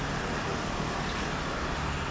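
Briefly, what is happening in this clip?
Steady city street traffic noise.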